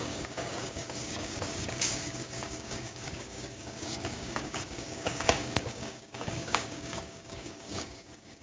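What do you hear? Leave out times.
Felt whiteboard duster rubbing across a marker whiteboard, wiping it clean in soft scrubbing strokes, with a few short sharp clicks along the way.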